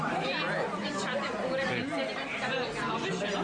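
Indistinct, overlapping chatter of several people talking at once around a restaurant table.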